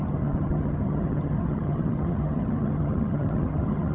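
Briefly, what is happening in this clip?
Steady low rumble of ship engines, unchanging throughout, with a faint hum above it.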